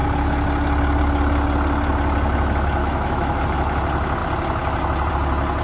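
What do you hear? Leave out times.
Tanker truck's diesel engine idling steadily.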